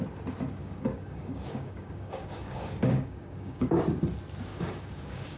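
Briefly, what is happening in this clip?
Handling noise as a new hiking shoe is unstuffed: rustling and light knocks as the packing insert is pulled out of the shoe and the shoe bumps on a wooden crate.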